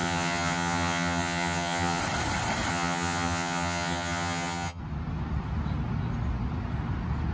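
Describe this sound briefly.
Steady road-traffic noise from passing vehicles.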